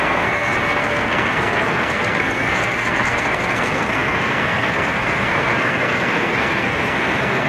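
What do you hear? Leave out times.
Honda CBR600F2's inline-four engine running as the motorcycle rides along, under a steady rush of wind and road noise over the onboard microphone.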